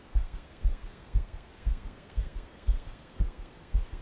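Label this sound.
fishing reel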